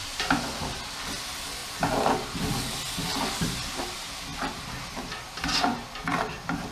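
A spoon scraping and knocking around the bottom of a large steel stockpot, over a steady sizzling hiss as a splash of water deglazes the browned, stuck-on onions and meat.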